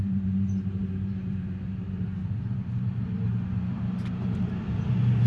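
A steady low motor hum, with a couple of faint ticks about three and a half seconds in.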